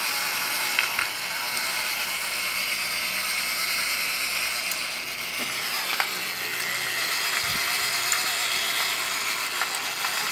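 Toy fishing game running: its small motor and plastic gears turn the two ponds with a steady whirring rattle. A few light plastic clicks come from the rods and hooks knocking the fish.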